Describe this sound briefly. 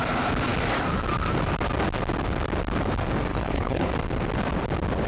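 Wind rushing over the ride camera's microphone and the rumble of an Intamin launched inverted coaster train running at speed on its steel track through an inversion.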